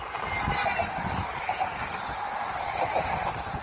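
Steady noise of traffic passing on the highway beside the walkway, with faint chatter from passing pedestrians.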